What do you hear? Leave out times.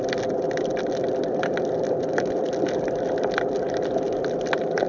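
Underwater sound on a rocky coral reef: a steady hum with a constant mid-pitched tone, under a dense, irregular crackle of sharp clicks.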